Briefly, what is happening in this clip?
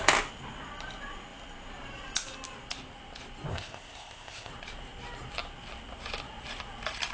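Metal rod prying and scraping inside the plastic motor housing of a disassembled Stanley angle grinder, giving scattered clicks and knocks.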